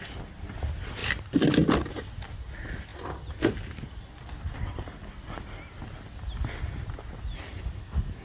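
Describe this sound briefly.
Footsteps on grass, concrete and brick pavers as someone walks around a house yard, over a low uneven rumble.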